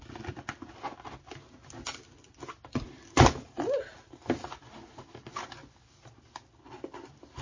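Struggling to open a cardboard box sealed with strong packing tape: scattered scrapes, taps and rustles of handling and prying, with the loudest knock about three seconds in.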